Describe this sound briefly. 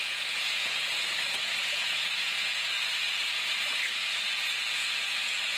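Four-head flat-bottle filling machine line running: a steady hiss over a faint low hum, with a couple of small clicks late on.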